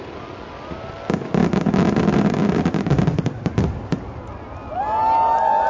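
Aerial fireworks shells bursting and crackling, with a dense barrage of sharp cracks from about a second in. About four and a half seconds in, several long steady tones rise and then hold.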